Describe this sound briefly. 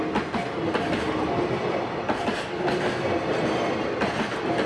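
Loaded JR Freight container wagons rolling past close by, a steady, loud rumble of wheels on rail with a continuous clatter of knocks as the wheels pass over rail joints.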